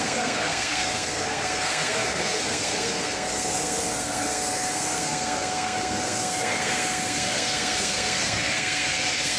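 Steady rushing cabin noise of a running car, with a faint steady high tone throughout.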